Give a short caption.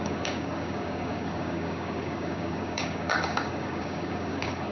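Thick batter being scraped with a silicone spatula from a stainless steel bowl into a metal kouglof tin, over a steady low room hum. A few faint clicks.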